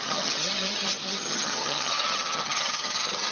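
Many youth motocross dirt bikes idling together, their overlapping engine notes wavering as riders blip the throttles.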